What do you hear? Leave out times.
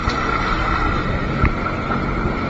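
Jet ski engine idling low and muffled, with a steady whine over it, as the craft bobs on choppy water.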